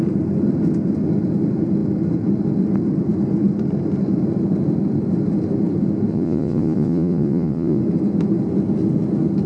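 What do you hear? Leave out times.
Jet airliner's engines and airflow heard from inside the passenger cabin during the climb after takeoff: a steady, even low drone that does not change.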